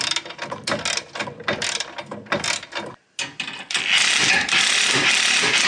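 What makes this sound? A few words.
ratchet wrench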